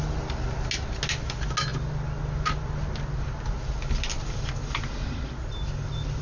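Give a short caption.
Handling noise from wires and test leads: a few sharp clicks and taps.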